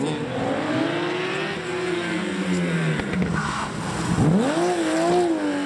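Rally car engines. One car's engine note sinks slowly as it drives away. About four seconds in, a Porsche 911 rally car's flat-six revs up sharply as it accelerates in, its pitch climbing and then wavering.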